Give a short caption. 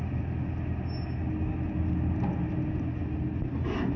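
Car ferry's engine running steadily at the landing, a low even hum.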